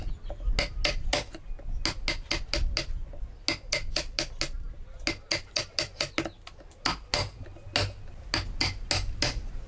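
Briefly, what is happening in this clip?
Hand frame saw cutting through a wooden post with rhythmic back-and-forth strokes.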